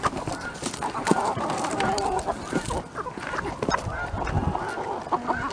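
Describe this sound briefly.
A mixed poultry flock of chickens and turkeys calling while they feed: many short, overlapping clucks and calls with no pause between them.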